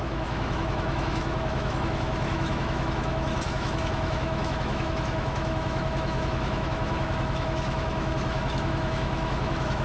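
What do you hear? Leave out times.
Tractor diesel engine running steadily.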